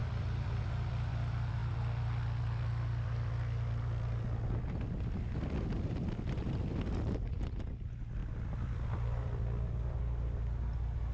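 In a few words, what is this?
aircraft engine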